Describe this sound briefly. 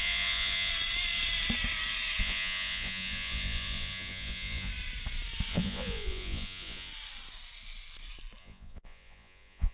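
Zipline trolley pulleys whining along the steel cable, with wind rushing over the microphone.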